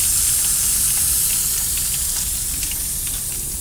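Steady hiss of water spraying in a thin jet from a freeze-cracked valve fitting on a pressurized water line, a little fainter toward the end.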